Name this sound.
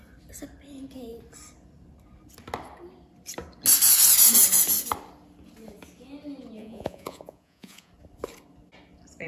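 cooking spray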